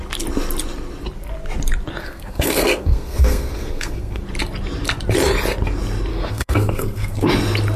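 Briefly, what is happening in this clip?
Close-miked chewing and biting of a man eating mutton curry and rice by hand: wet mouth sounds with many irregular small clicks and crackles.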